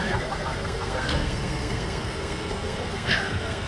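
Steady rushing wind noise on the open-air ride gondola's onboard camera microphone, heaviest in the low end.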